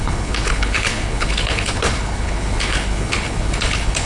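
Typing on a computer keyboard: an irregular run of keystroke clicks in small clusters, starting about half a second in, with a short pause in the middle.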